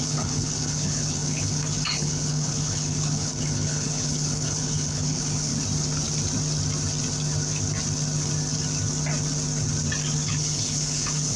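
Beef slices sizzling steadily as they fry in butter and oil in a frying pan, with a short click about one and a half seconds in.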